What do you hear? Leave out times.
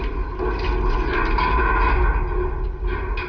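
Bison crowding through a wooden-walled handling chute.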